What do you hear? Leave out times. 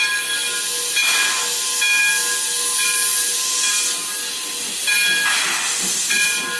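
Narrow-gauge steam locomotive hissing heavily as it vents steam.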